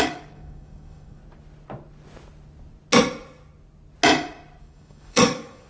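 Five sharp clicks, one near the start and then four about a second apart from three seconds in, each with a brief ringing tail, over a faint steady hum.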